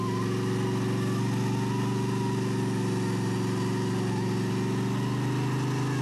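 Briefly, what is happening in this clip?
Vehicle engine running hard during the recovery of a Jeep bogged nose-deep in mud. It holds a steady high note whose pitch dips and climbs back several times.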